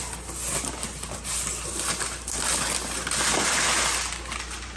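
Cardboard shipping box being opened by hand: the flaps folded back and the cardboard scraping and rustling, louder about three and a half seconds in.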